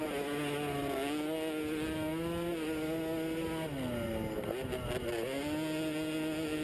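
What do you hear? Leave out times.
A 90cc youth mini quad's engine racing, heard from on board.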